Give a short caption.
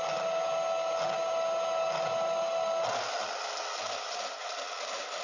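Cordless Milwaukee Fuel deep cut band saw running and cutting metal stock fed by hand.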